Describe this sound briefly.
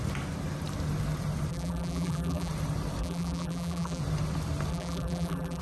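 Mixed vegetables, mince and egg cooking in oil in a pot on the stove: a steady, even sizzle with a low hum beneath it and a few faint ticks.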